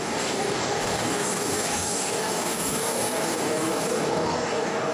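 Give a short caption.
Crowded Tokyo subway train and platform: a steady din of the train and crowd, with passengers' voices and movement.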